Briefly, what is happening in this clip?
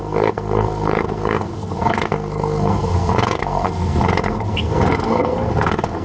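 Seat Leon Cupra 300 and Remus-exhausted Audi S3 8V, both turbocharged 2.0-litre four-cylinders, revved hard at standstill again and again, the engine pitch climbing and dropping with each blip. Rapid pops and crackles from the exhausts come between the revs.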